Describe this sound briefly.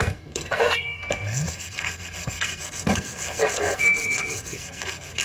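A coconut husk being scraped and rubbed.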